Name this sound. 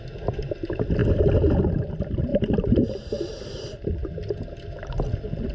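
underwater water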